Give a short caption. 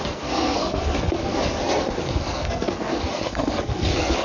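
Snowboard scraping and chattering over hard, icy snow, with many irregular knocks as the board bounces on the ice.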